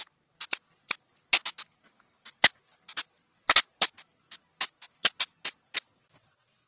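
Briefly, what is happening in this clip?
Bostitch pneumatic brad nailer firing over and over, driving 1 1/4 inch brad nails through plywood: many sharp shots in an irregular run, some in quick pairs and clusters.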